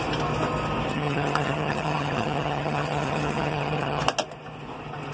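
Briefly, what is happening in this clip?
Six-cylinder diesel engine and drivetrain of a John Deere 6150R tractor, heard from inside the cab while driving on the road: a steady drone.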